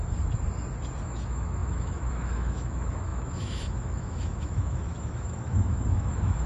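Wind buffeting a phone's microphone outdoors during a thunderstorm: an uneven low rumble that swells a little near the end, with a brief faint hiss about halfway through.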